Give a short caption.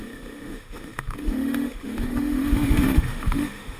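Enduro dirt bike engine revving up and dropping back again and again as the throttle is opened and shut, with short knocks and rattles from the bike jolting over a rough trail.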